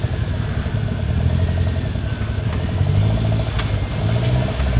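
Engine of a modified 4x4 off-road vehicle running at low revs and being revved up and down several times as it crawls over rock, with a sharp clack about two-thirds of the way through.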